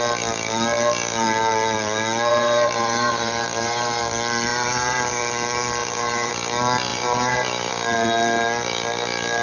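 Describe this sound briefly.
Stihl 070 two-stroke chainsaw running under load, ripping lengthwise along a waru (sea hibiscus) log.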